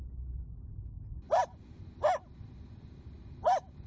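A low, steady rumble of a car driving gives way about one and a half seconds in to a small dog barking: three short single barks, the last after a longer pause.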